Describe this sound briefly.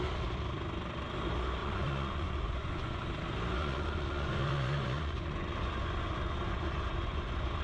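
Suzuki FZ 50 moped's small two-stroke single-cylinder engine running while the moped is ridden slowly along a dirt track.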